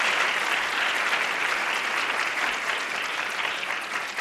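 Audience applauding steadily, the clapping beginning to die down near the end.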